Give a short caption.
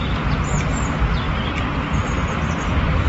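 Outdoor ambience: a steady low rumble of wind on the microphone, with faint, scattered high bird chirps.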